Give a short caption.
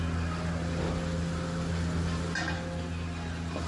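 A spatula stirs and scrapes tomatoes in an aluminium pot as they fry and sizzle in oil with chilli powder, over a steady low hum.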